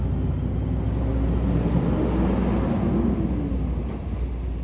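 Road traffic going through an intersection: a tractor-trailer's engine passes, its pitch rising and then falling, loudest one and a half to three seconds in, over a steady low rumble.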